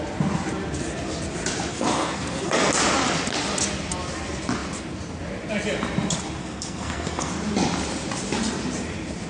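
Tennis balls being struck by rackets and bouncing on a hard court in a large indoor hall: a string of sharp pocks, irregularly spaced, the loudest a little past two and a half seconds in.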